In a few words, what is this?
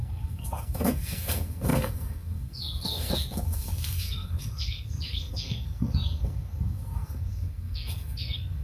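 animal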